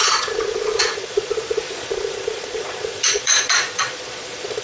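China teacup and saucer being handled and sipped from: a few soft clinks and sips near the start, and three close together about three and a half seconds in, over a steady buzzing hum.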